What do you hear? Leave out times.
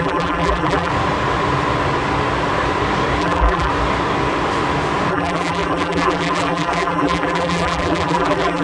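Light rail train heard from inside the passenger car: a steady rumble of wheels on track with a constant hum, as the train slows into a station.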